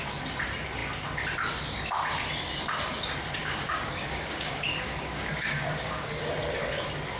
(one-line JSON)
{"title": "Scoska Cave, Littondale - Scoska Cave", "date": "2022-05-01 10:37:00", "description": "Just a short walk from Arncliffe, Littondale, there's Scoska Cave.", "latitude": "54.15", "longitude": "-2.13", "altitude": "321", "timezone": "Europe/London"}